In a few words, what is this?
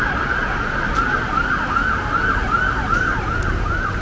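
siren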